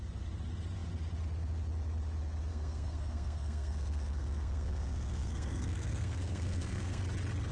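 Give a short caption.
Diesel-electric freight locomotives passing close by.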